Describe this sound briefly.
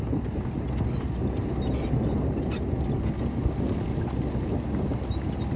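Heavy diesel construction machinery running steadily in a low rumble, with scattered faint clicks and clinks over it.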